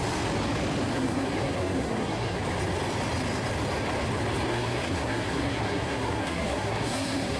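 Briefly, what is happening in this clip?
Ballast hopper cars of a freight train rolling past on steel wheels, a loud, steady noise of wheels on rail.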